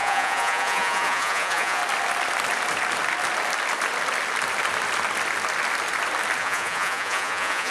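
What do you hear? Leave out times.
Audience applauding.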